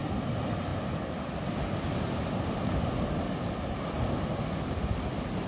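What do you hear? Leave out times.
Lake Michigan waves washing ashore in a steady rush, with wind buffeting the microphone.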